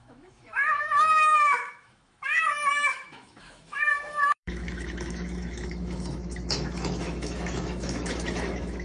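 A cat meowing three times, a long drawn-out call followed by two shorter ones. Then a steady hiss of running water with a low hum.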